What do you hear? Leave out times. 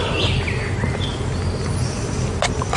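Several birds chirping and singing faintly.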